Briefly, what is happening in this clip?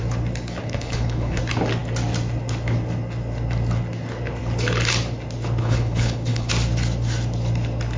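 Disposable plastic glove and the crinkly sheet lining a baking tray rustling and crinkling softly as a dough ball is pressed flat by hand, over a steady low hum.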